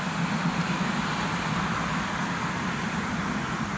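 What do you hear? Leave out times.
A tram and road traffic passing at street level: a steady rolling rush with a low hum, growing slowly quieter as the vehicles move away.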